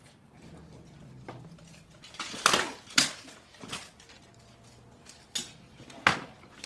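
Sharp metallic clanks of steel swords and plate armour in a live-steel sword fight: about six blows at uneven intervals, the loudest a quick pair about two and a half seconds in.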